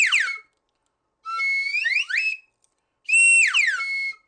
Sound effects > Objects / House appliances
TOONWhis-Blue Snowball Microphone, CU Slide, Spedup Nicholas Judy TDC
Spedup slide whistles.